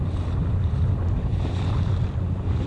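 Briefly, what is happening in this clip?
Small fishing boat's motor running steadily at trolling speed, with wind buffeting the microphone and water splashing along the hull.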